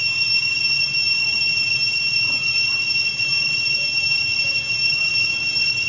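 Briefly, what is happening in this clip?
Cicadas in the surrounding trees giving a steady, shrill whine held on one pitch, over a low rumbling background.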